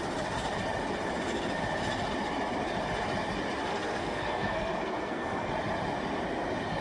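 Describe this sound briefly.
LNER A4 Pacific three-cylinder steam locomotive 60007 Sir Nigel Gresley working hard as it approaches and runs through. It grows steadily louder.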